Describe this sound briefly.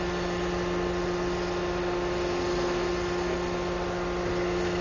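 A steady, even hum made of several constant tones over a light hiss, unchanging throughout.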